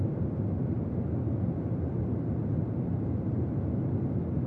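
Steady low rumble of airliner cabin noise.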